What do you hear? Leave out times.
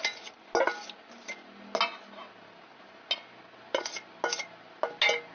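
A spatula scraping chili seasoning off a plate and mixing it into raw chicken pieces in a stainless steel bowl.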